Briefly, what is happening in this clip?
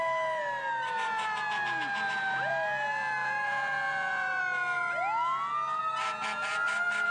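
Several fire truck sirens wailing at once, each rising and falling out of step with the others as the apparatus pass, over a steady low engine hum, with short stretches of rapid clicking on top.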